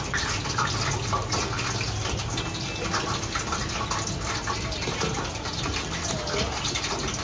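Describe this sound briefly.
Battered chicken pieces deep-frying in hot oil in a wire fryer basket: a steady sizzle and bubbling, with scattered sharp crackles and pops.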